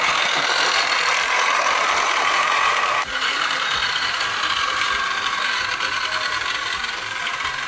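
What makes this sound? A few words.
model train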